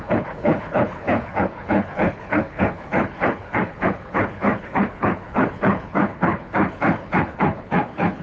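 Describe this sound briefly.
Steam locomotive working a heavy goods train.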